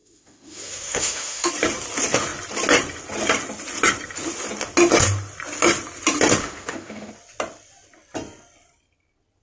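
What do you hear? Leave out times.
Popcorn kernels popping in hot oil inside an aluminium pressure cooker, each pop a sharp click against the metal.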